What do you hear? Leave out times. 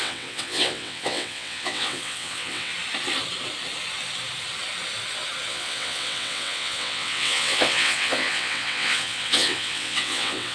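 A perforated metal spatula scraping and clacking irregularly against a wok while tempeh fries in a thick sweet-spicy sauce, over a steady sizzle.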